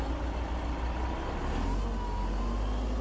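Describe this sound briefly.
Heavy diesel engine of earthmoving machinery running loud and steady with a deep low rumble.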